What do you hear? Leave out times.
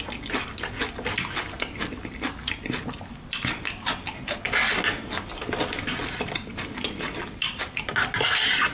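Close-miked chewing and crunching of loaded tortilla-chip nachos, with wet mouth sounds. A metal fork clicks and scrapes against the platter.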